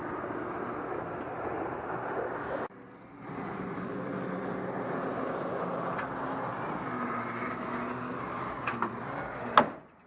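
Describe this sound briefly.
Tow truck's engine running steadily.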